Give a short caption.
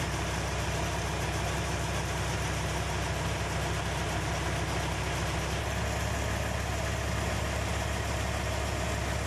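River taxi boat's inboard diesel engine running steadily under way, a loud, even, deep drone.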